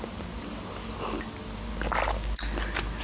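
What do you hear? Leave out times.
Close-miked mouth sounds of drinking from a glass mug.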